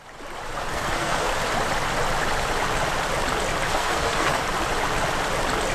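Small shallow creek babbling over stones, a steady rushing that fades in from silence over about the first second.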